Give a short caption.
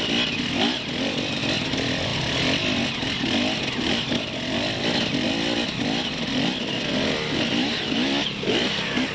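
Enduro dirt bike engines revving up and down continually in short bursts at low trail speed. The rider's own bike climbs a narrow, rutted dirt track with other dirt bikes running just ahead.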